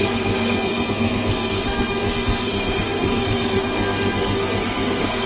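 Steady background noise on an F-16 cockpit audio recording during flight: an even hiss with a constant high-pitched whine.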